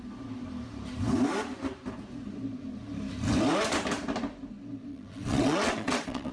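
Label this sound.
car exhaust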